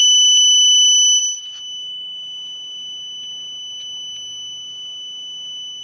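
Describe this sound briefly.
The battery management board's buzzer in a Begode Master unicycle battery pack sounds a continuous, piercing high-pitched alarm tone. It is the BMS error alarm, set off because a cell group was disconnected while its tabs were being desoldered.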